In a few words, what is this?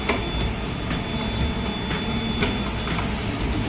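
tool grinder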